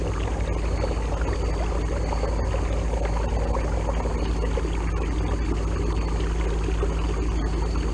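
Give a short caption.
Watersnake T24 electric trolling motor running steadily on a kayak, a low hum with water rushing and trickling along the hull.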